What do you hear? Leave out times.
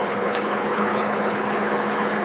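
Distant Canadian Pacific freight train passing with its grain hopper cars: a steady diesel-locomotive drone over the rolling noise of the cars, growing gradually louder.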